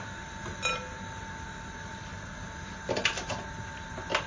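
A gas hob's spark igniter gives a last sharp click as the burner lights. About a second in there is a short ringing clink, and two brief clusters of rattling knocks follow as kitchenware is handled.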